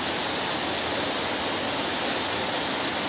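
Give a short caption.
Steady, even hiss of heavy rain falling, with no break or change.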